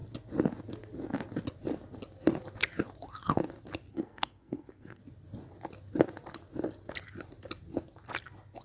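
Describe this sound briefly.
Red slate pencil blocks being bitten and chewed right at an earphone microphone: a dense, irregular run of sharp, dry crunches.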